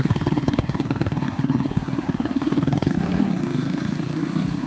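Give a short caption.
Small children's motocross minibike engine running on a dirt track.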